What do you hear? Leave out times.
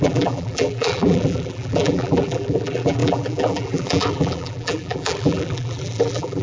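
Scattered sharp plastic clicks and small taps from wires being hooked into screw-captive terminal blocks, the blocks snapped shut and their screws tightened down.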